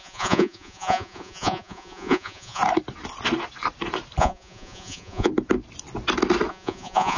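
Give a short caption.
A block of chalk coated in wet Cambrian clay paste being bitten and chewed close to the microphone: a continuous run of crisp crunches mixed with wet, sticky mouth sounds.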